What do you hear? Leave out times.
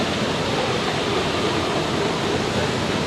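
Agrose Mistblower 1000 L trailed orchard airblast sprayer with its 75 cm fan blowing spray mist: a steady, loud rush of air and spray.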